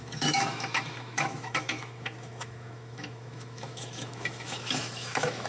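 Irregular light clicks and rattles of a 9003 halogen headlight bulb's metal base and its wire retaining hoop against the plastic headlight housing as the bulb is wiggled out. A cluster of clicks comes in the first two seconds and a few more near the end.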